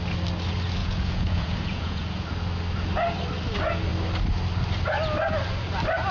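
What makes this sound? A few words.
dog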